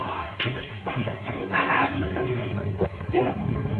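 A dog's claws and a person's footsteps tapping on a hard tiled floor as the dog walks on a leash: a loose run of quiet clicks and taps.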